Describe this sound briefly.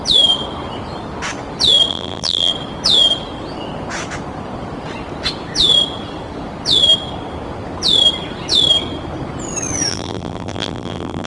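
Juvenile bald eagle giving repeated begging calls.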